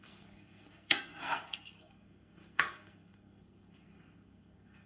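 Metal spoons knocking against cookware, a clatter about a second in and a sharp clink just before three seconds, as leeks are stirred in a cast-iron frying pan. A faint low steady hum runs underneath.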